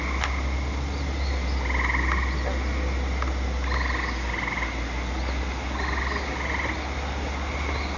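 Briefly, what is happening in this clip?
Frogs calling across a lake.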